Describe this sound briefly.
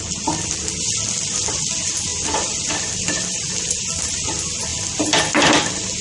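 Dosa sizzling on a hot tawa while a spatula spreads red chilli paste over it, with a few sharp scrapes and taps of the spatula against the pan.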